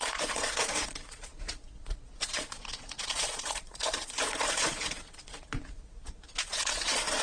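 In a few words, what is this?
card pack wrapper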